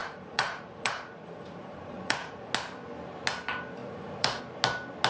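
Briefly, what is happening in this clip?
Hand hammer striking a red-hot wrought-iron and steel knife blade on an anvil.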